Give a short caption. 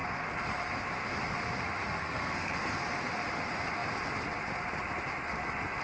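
Steady wind noise on a bike-mounted camera's microphone at descending speed, mixed with the hum of road-bike tyres on asphalt.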